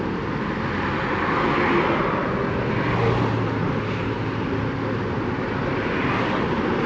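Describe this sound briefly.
Wind rushing over the microphone with road noise from a moving electric scooter, rising and falling in loudness.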